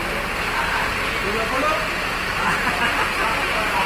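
Steady engine sound of an idling bus, with people's voices talking in the background.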